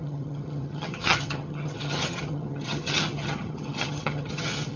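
A folded sheet of paper being handled and torn by hand: faint scattered crinkles and rustles, with a longer rustle near the end.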